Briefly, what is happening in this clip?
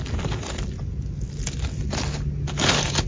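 Dry fallen leaves crackling and rustling in short irregular crunches as hands pick small mushrooms out of the leaf litter.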